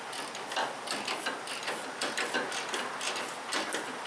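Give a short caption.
Hand ratchet wrench clicking in short runs as a 19 mm bolt is backed out.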